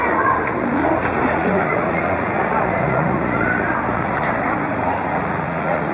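Indistinct chatter of several people talking at once, with a steady low hum underneath.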